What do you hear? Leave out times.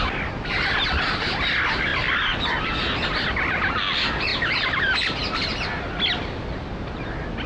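Birds chirping and calling: a dense, continuous chatter of short calls with a few brief lulls.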